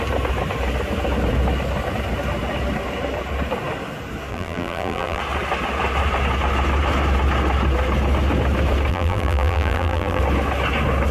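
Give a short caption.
Shantui crawler bulldozer's diesel engine working under load, with a dense mechanical clatter.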